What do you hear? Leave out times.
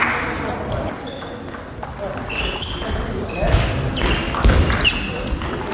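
Table tennis rally: rapid sharp clicks of the celluloid-type ball off the rubber bats and the table, with short high squeaks and low thuds from the players' shoes on the sports hall floor.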